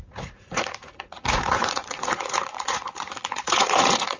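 Clear plastic bag crinkling and rustling as it is handled, starting about one and a half seconds in and loudest near the end. Before it, a few soft knocks.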